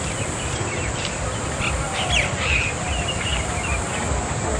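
Steady high-pitched insect drone, with scattered short bird chirps over it.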